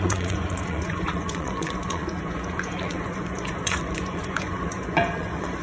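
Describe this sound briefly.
Wooden spoon stirring a thick pork blood stew (dinuguan) in a stainless steel pan: soft wet squelches and scattered small clicks and plops as the sauce is cooked down to thicken.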